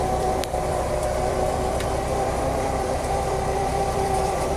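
Off-road 4x4 engine running at a steady idle, with a faint sharp click about half a second in and another about two seconds in.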